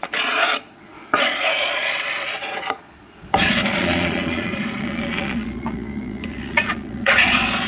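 A chef's knife blade scraped repeatedly across a wooden cutting board, pushing diced vegetables into a bowl: several long scrapes, each lasting a second or more, with short pauses between them.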